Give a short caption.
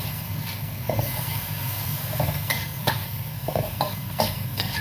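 Vegetables stir-frying in oil in a wok over a gas flame: steady sizzling.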